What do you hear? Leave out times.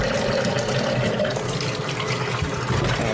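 Kitchen tap running into a plastic blender jar in a stainless-steel sink, a steady splashing.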